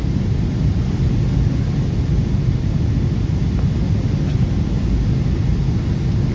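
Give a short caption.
Jet airliner cabin noise heard from a window seat: a steady low rumble of engines and rushing air during the approach to land.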